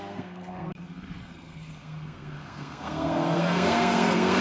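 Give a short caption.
Rally cars at full throttle passing one after another on a gravel stage, with engine revs climbing and dropping through gear changes and lifts.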